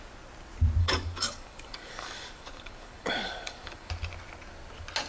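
Chopsticks clicking and scraping against a cooked crab shell while the roe and innards are picked out, with a couple of dull thumps and a short murmur.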